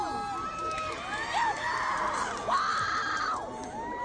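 A concert audience screaming and cheering: many high voices held in long, overlapping screams, some rising and falling in pitch.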